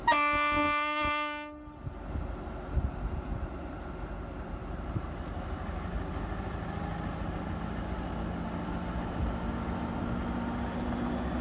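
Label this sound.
diesel locomotive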